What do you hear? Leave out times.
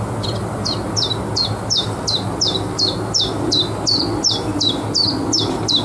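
A small leaf warbler singing.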